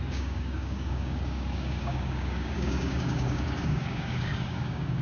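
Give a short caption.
Diesel semi truck pulling a flatbed trailer, passing on the road, its engine droning low and steady.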